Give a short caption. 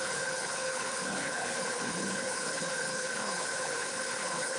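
A steady mechanical hum with an even, high whine over hiss, like a running motor or fan.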